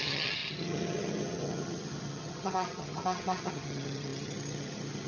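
A motorcycle engine passing on a wet road, its pitch falling slightly, with a quick run of short tones about two and a half seconds in.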